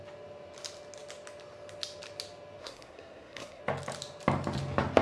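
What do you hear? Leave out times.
Sharp clicks and knocks of a hard plastic router being handled on a table while its external antennas are swung up on their hinges.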